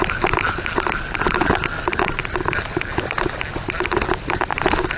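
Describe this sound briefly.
Rapid, irregular clicking and tapping from a fishing reel and rod being worked while reeling in a hooked fish from a kayak.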